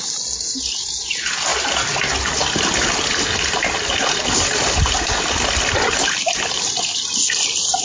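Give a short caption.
Running water, steady, with many small irregular splashes and drips.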